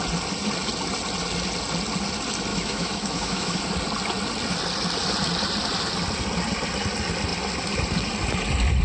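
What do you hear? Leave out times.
Water pouring over a small stone weir into a pool: a steady rushing splash.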